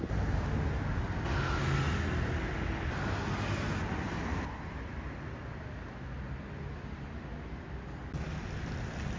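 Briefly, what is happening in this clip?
Street traffic: car and bus engines and tyres running past close by.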